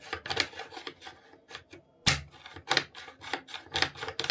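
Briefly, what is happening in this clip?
Handheld angle grinder cutting and grinding a metal barrel door bolt in four separate bursts.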